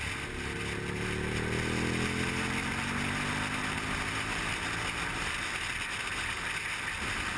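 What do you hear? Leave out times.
Motorcycle engine running at speed.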